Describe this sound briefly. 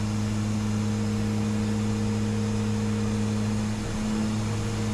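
Twin Garrett TPE331 turboprops of a BAe Jetstream 32 heard from inside the cockpit on approach: a loud, steady propeller drone with a strong low hum.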